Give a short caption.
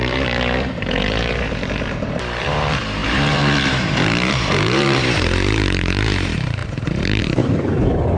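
KTM SX 125 two-stroke motocross bike engine being ridden, its pitch rising and falling with the throttle.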